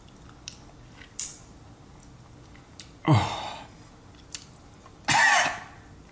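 A man's short, low vocal sound falling in pitch about three seconds in, then a louder cough near the end, his reaction to the salty, fishy taste of a canned anchovy he has just swallowed. A few faint clicks come in between.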